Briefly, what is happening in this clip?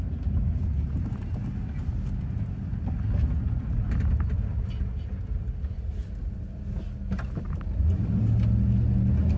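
Inside the cab of a 1987 Chevrolet C20 pickup on the move: engine drone with wind and road noise, the wind noise from a very windy day.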